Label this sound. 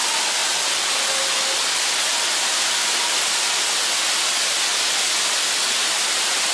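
fireworks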